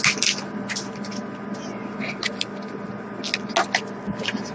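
Foil trading-card pack wrapper crinkling in the hands: a short burst of crinkling at the start, then scattered faint crackles and ticks as the wrapper and cards are handled.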